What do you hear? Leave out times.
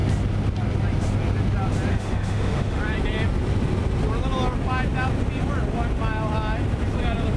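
A jump plane's engine droning steadily inside the cabin during the climb, with wind noise and muffled voices of passengers talking over it.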